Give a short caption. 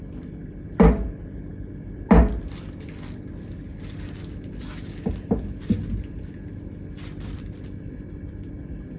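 Chef's knife cutting a block of firm tofu, each stroke ending in a sharp knock of the blade on a plastic cutting board; about seven knocks at uneven intervals, with soft rustling between them.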